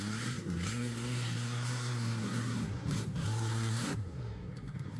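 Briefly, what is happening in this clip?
King Sling monster truck's 1,500-horsepower engine running hard with the throttle.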